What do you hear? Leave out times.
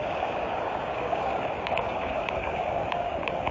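Steady rushing, gurgling outdoor noise.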